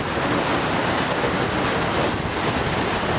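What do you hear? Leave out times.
Steady rushing roar of Niagara's American Falls and the churning river below them, with wind buffeting the microphone.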